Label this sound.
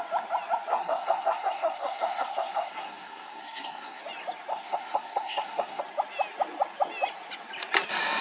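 animal call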